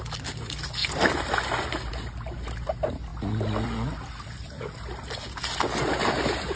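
Pool water splashing and sloshing around a person wading and a small dog set in to swim, with heavier splashes about a second in and again near the end.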